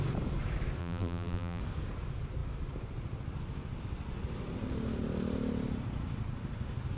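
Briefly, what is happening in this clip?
City road traffic heard from a moving scooter.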